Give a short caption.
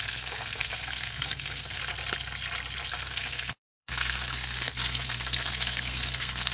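Giant spiders deep-frying in hot oil in a metal wok, a steady sizzle, with metal tongs stirring them through the oil.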